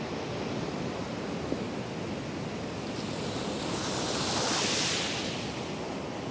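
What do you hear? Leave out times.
Atlantic surf breaking on an offshore sandbar and washing in over the shallows: a steady rushing noise.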